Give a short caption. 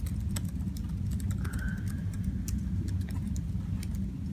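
Typing on laptop keyboards.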